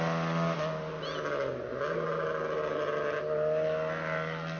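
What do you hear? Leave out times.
Racing car engines at hillclimb pace: one engine's pitch climbs as the car accelerates.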